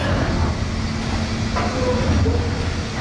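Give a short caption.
Freight wagons rolling slowly on rails.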